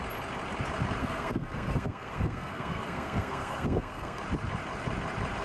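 Road vehicle driving, heard from inside the cabin: a steady rumble of engine and tyres on the road.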